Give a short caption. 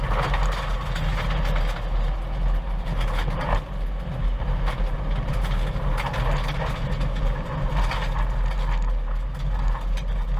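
1998 Subaru 2.5 RS rally car driven hard on a gravel stage.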